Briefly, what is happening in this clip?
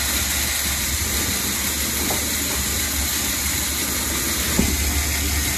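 LEGO Technic ski lift running: its small electric motor and plastic pulley wheels make a steady, quiet whirring hiss as the string cable moves over them.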